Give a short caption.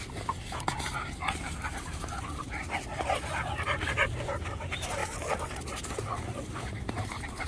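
A Cane Corso and a pit bull panting as they play-wrestle, with scattered small clicks and scuffs.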